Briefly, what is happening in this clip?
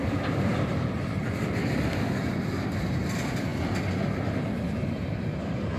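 Open-top gondola freight cars of a Ferromex freight train rolling past close by: the steady rolling noise of steel wheels on the rails.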